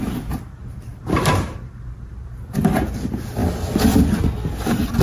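Handling and rustling of a cardboard box and a jacket's fabric: a few soft brushes at first, then busier rustling and scraping from about two and a half seconds in.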